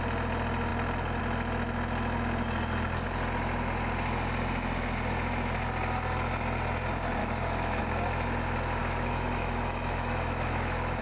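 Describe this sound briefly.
New Holland TC33D compact tractor's three-cylinder diesel engine running steadily while the tractor moves and its front loader is raised and lowered.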